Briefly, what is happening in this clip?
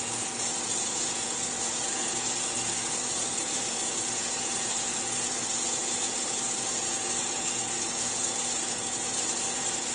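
Hottop coffee roaster in its cooling cycle: the cooling fan and the motor turning the stirring arm run as a steady hum with a strong hiss. Freshly roasted beans are being swept around the metal cooling tray.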